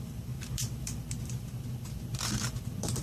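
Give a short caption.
Desk handling of highlighters and paper.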